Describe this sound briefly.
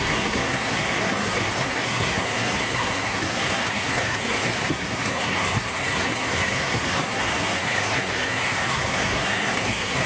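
A 1957 Ford Thunderbird's V8 engine running steadily.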